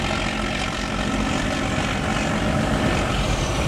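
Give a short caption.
Fishing boat's inboard diesel engine running steadily as the boat manoeuvres.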